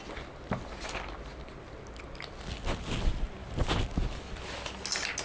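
Footsteps on a hard floor with soft knocks and rustles as a person walks up, the loudest steps coming about two and a half to four and a half seconds in.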